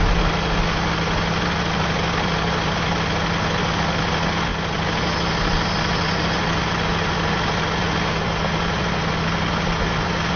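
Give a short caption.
Massey Ferguson tractor's diesel engine idling steadily.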